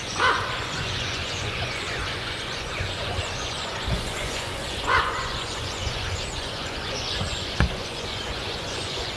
Suchy Las, road surrounding the landfill site - raven passing
ravens screams in the forest. proper wet natural reverb
Poland, 3 February, 14:57